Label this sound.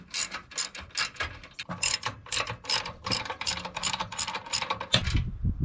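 ratchet wrench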